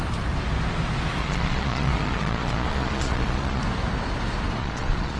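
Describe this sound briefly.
Street traffic: a steady hum of cars.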